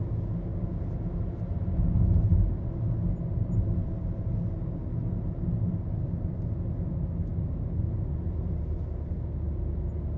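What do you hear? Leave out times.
Maruti Suzuki Baleno being driven, heard from inside the cabin.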